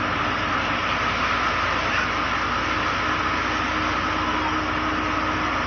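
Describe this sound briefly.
Bus engine running steadily under way, heard from inside the cabin, a constant drone with a steady hum over road noise.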